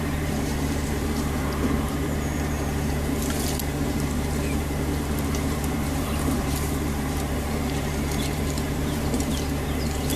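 A vehicle engine idling steadily, a low even hum, with a few faint sharp ticks above it about three and a half seconds in and near the end.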